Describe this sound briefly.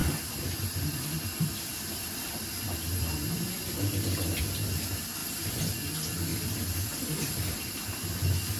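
Water running steadily from a bathtub tap.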